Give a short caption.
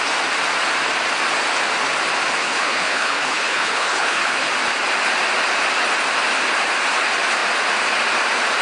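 Steady rushing of water, an even hiss with no breaks or distinct drops.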